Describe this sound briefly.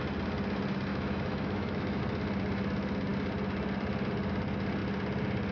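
Engine of a wooden river boat running steadily while the boat is underway, a loud, constant drone that holds the same pitch throughout.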